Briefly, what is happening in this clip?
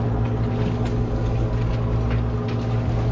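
Motorboat engine running at a steady pitch, with wind on the microphone.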